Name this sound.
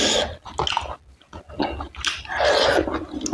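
chewing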